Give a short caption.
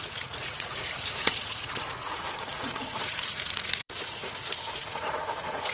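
Tap water running and splashing onto a jackfruit lying on banana leaves, a steady rush of water.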